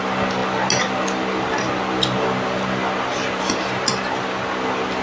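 Metal spoon clicking against a ceramic plate a few times while fried rice is scooped and eaten, over a steady low hum.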